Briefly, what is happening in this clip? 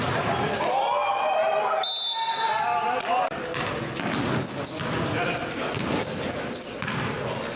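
A basketball bouncing repeatedly on a gym court as players dribble in a game, with players' indistinct voices echoing around the large hall.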